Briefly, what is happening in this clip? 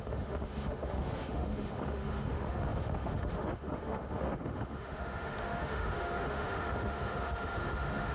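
Small motorboat running at speed, with wind buffeting the microphone and rushing water.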